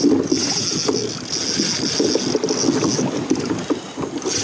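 Choppy sea slapping and sloshing against the hull of a plastic fishing kayak, with a high hiss that drops away for about a second past the middle.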